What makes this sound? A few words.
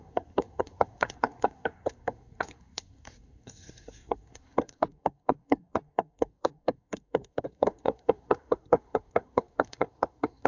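knife chopping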